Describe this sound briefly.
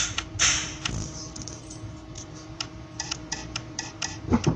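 Drum hits from a phone drum-kit app.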